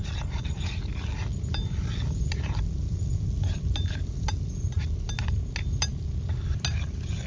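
Metal spoon stirring garlic in melting butter in a steel pan over a campfire, clinking and scraping against the pan at irregular moments, with the butter sizzling. A steady low rumble runs underneath.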